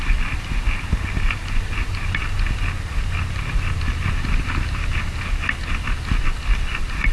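Spinning reel being cranked to bring in a hooked small striped bass: a fast, even ticking, strongest in the first few seconds, over a low rumble, with a few sharp clicks.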